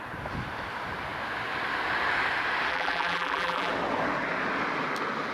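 A car passing by on the road, its tyre and engine noise swelling to a peak about halfway through and then fading away.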